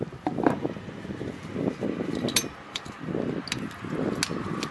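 Several sharp metallic clinks and rattles as gloved hands handle the metal gearbox casing of a Kobashi rotary tiller, amid soft rustling.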